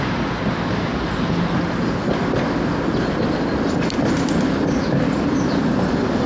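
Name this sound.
traffic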